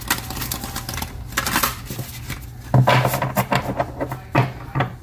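A tarot deck being shuffled by hand: several bursts of rapid flicking and slapping of cards, the loudest a little after three seconds in, over a faint steady low hum.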